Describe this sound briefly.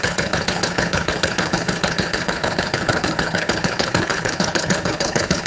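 Small homemade steam engine running: a candle-heated tin can drives a syringe plunger back and forth, turning a CD flywheel, with a rapid, even mechanical beat.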